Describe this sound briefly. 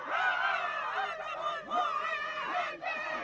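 A group of Kayapó (Kaiapó) people chanting and calling out together, many high voices overlapping and wavering in pitch, in an archival field recording.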